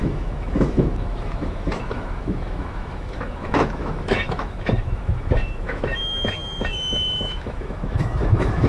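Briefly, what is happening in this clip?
Bogie hopper wagons rolling slowly past, their wheels knocking and clicking over rail joints with a steady low rumble underneath.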